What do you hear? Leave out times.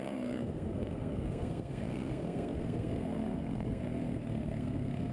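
2012 Yamaha YZ450F's single-cylinder four-stroke engine, heard onboard while riding a motocross track, revving up and dropping back again and again as it accelerates, shifts and rolls off for turns and jumps.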